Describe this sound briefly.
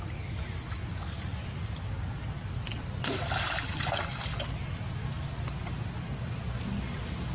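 Monkeys splashing and wading in shallow muddy water.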